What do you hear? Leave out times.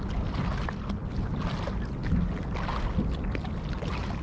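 Small waves splashing and lapping against a kayak's hull, a continuous run of irregular splashes.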